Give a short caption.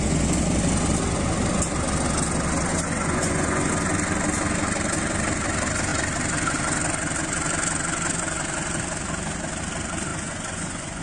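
GE CC203 diesel-electric locomotive hauling a passenger train out of a station.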